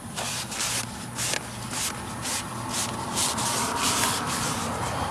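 Crumpled paper shop towels rubbing and rustling as oily threads on an oil filter housing cap are wiped clean, in short scratchy strokes that grow denser about halfway through, over a steady low hum.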